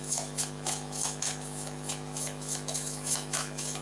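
Deck of tarot cards being shuffled and handled: faint, irregular soft clicks and flicks of card edges, over a steady low hum.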